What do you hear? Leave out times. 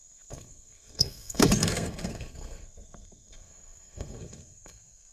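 BMX bike crashing onto a skate ramp on a bailed trick.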